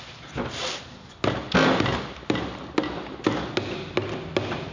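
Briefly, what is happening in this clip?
Aluminium case halves of a Subaru EJ20 boxer engine block being forced apart.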